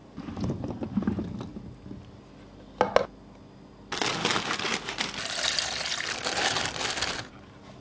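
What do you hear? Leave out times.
Plastic and glass food containers and lids clicking and knocking as they are handled, with two stretches of pouring liquid, one of them liquid poured from a jar into a plastic strainer container.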